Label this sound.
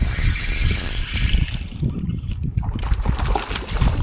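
fishing tackle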